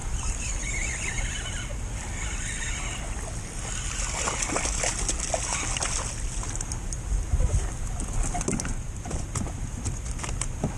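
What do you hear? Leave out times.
Speckled trout being reeled in and landed: splashing at the surface.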